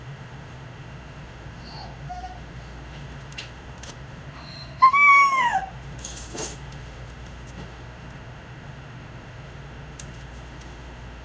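A dog whimpering: one loud high whine falling in pitch about four and a half seconds in, with fainter squeaks before it. A few faint sharp clicks and a steady low hum lie underneath.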